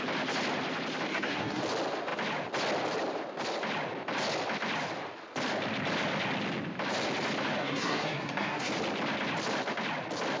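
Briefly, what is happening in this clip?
A battle of machine guns and rifles firing almost without pause, the shots running together into a dense, loud din.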